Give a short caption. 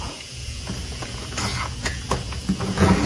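Hard plastic blister pack being pried and torn open by hand, giving scattered crackles and clicks of the plastic.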